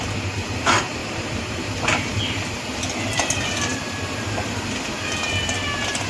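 A metal ladle knocking a few times against a large aluminium pot while beaten egg is stirred into the boiling soup. Twice a thin, high whine falls slowly in pitch behind the knocks.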